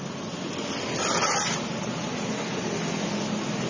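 Steady road traffic and vehicle engine noise. A louder hiss comes about a second in, like a vehicle passing close by.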